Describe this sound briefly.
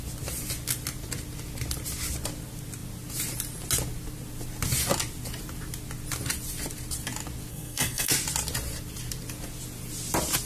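Plastic display bezel of an Asus Vivobook S15 laptop being pried and peeled off the LCD panel, where a little glue holds it: scattered sharp clicks and snaps of plastic.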